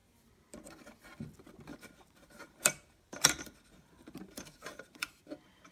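Small irregular clicks and taps as the tonearm of a Victrola turntable is unclipped from its rest and swung out toward the platter, with a few sharp, louder clicks among them.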